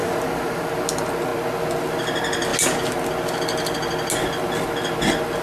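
Tongue-and-groove pliers twisting the glued metal bezel of a water pressure gauge held in a vise: a few faint clicks and metallic creaks as the bezel works loose, the sharpest click about two and a half seconds in.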